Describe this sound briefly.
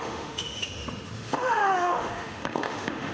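Hard-court tennis being played: sharp racket strikes on the ball, a player's falling grunt on four of the shots, and short high squeaks from shoes on the court.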